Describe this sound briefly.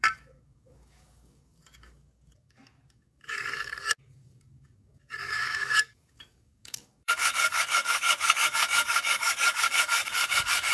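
Hacksaw cutting a thin aluminium piece by hand: a couple of short scrapes.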